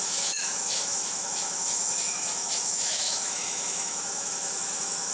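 A steel bowl clinks once against a steel pan, then granulated sugar is poured from it into the water in the pan, with a few light ticks and a soft rustle. A steady high hiss runs underneath.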